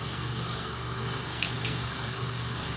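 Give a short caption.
Tap water running steadily into a bathroom sink, with a low steady hum underneath.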